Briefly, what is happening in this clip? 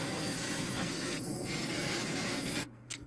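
Small clicks and taps of handling and a screwdriver on plastic parts.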